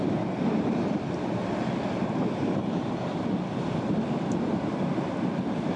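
Steady rushing of wind on the microphone and wash of water, with no clear engine note.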